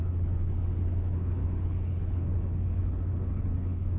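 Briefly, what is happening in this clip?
Steady in-cabin driving noise of a car cruising at highway speed: a constant low drone from the engine and the tyres on the road.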